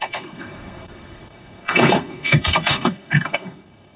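Computer keyboard keys clacking: two quick keystrokes near the start, then a rapid run of keystrokes about halfway through.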